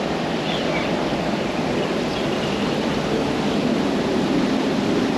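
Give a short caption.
Steady rushing background noise with no distinct events, heaviest in the low-mid range.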